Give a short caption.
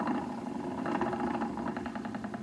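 Treadle-driven wooden spinning wheel running as wool is spun: the wheel, flyer and bobbin whir steadily with a fast, even ticking.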